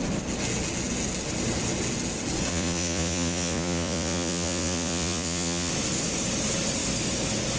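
Steady noise of a bank of rooftop dry cooler fans running, with a faint steady hum; the noise shifts slightly about two and a half seconds in.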